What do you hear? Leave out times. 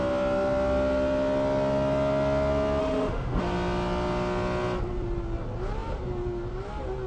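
BMW M1 ProCar's 3.5-litre straight-six racing engine heard from inside the cockpit, running hard on track. Its pitch climbs and drops back sharply several times as it changes gear, loudest through the long middle stretch.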